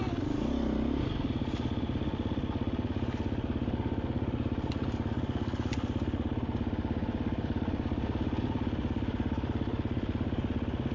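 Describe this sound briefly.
Husqvarna FE 350 dirt bike's single-cylinder four-stroke engine running steadily at low revs while it is ridden slowly over a rocky trail.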